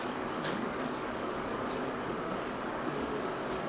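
Steady rushing background noise with no clear pitch, and a couple of faint clicks about one and two seconds in.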